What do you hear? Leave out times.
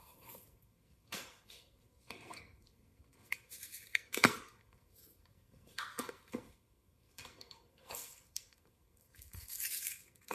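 Glitter, sequins and confetti shaken and tipped out of small plastic cases onto slime in a glass tray.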